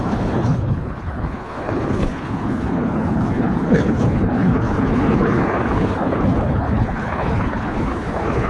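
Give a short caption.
Steady wind noise buffeting the microphone, mixed with traffic noise from the highway alongside.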